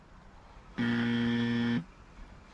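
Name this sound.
horn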